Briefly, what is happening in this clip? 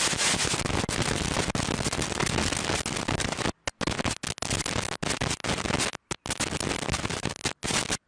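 Harsh static hiss broken by frequent sudden loud crackling bursts.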